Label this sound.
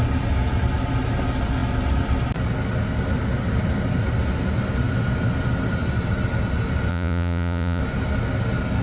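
boiling pot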